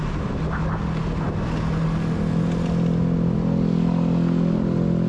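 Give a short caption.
Motorbike riding in city traffic: steady engine and road noise with wind on the camera microphone.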